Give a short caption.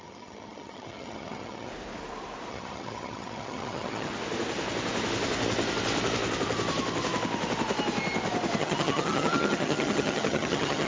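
Helicopter overhead.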